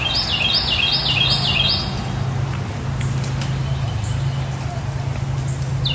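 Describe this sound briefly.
A steady, deep, unexplained hum or drone hangs in the air, the eerie sky sound the recording was made to capture.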